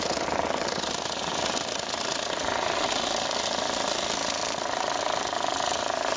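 Electric banknote counting machine running, feeding a stack of bills through at high speed with a fast, even rattle that stops abruptly near the end.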